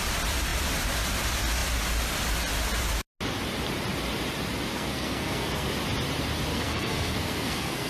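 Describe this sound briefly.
Fast-flowing floodwater rushing steadily, heard in three cut-together clips with two brief silent breaks.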